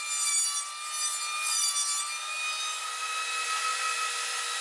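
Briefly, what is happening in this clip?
DeWalt portable thickness planer cutting a rough-sawn plank, a high whine whose pitch sags and wavers as the cutterhead bites into the wood. The load changes several times over the pass, which is a hard one for the planer.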